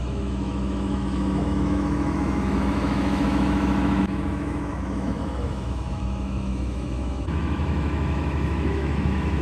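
Engine of heavy earth-digging machinery running steadily on a construction site. The tone changes abruptly twice, about four and seven seconds in.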